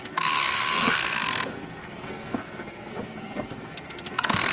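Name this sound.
fishing reel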